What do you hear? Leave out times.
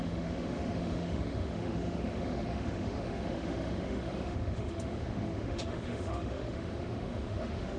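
Bus engine and road noise heard from inside the cabin while driving: a steady low drone with scattered knocks and rattles.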